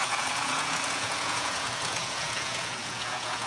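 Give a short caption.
Postwar Lionel O-gauge toy trains, including a 627 diesel switcher, running on three-rail tinplate track: a steady whir and rattle of motors and wheels over a constant low hum.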